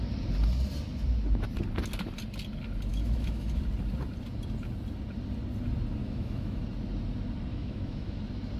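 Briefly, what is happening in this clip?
Car cabin noise while driving slowly: a steady low rumble of engine and tyres, with a few clicks.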